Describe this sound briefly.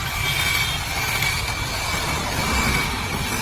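Kutan mini cordless battery hedge trimmer running with a steady high whine as its blades cut through a leafy shrub, over a low rumble of road traffic.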